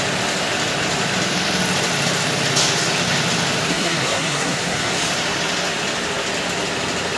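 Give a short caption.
Steady mechanical hum and hiss.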